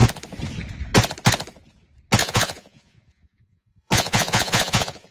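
AR-15-style rifle firing: a few separate shots in the first half, then a quick string of several shots about three and a half seconds in.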